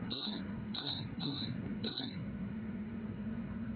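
Wall-mounted split air conditioner beeping as buttons on its remote are pressed: about five short, high beeps in the first two and a half seconds, then only a steady low hum.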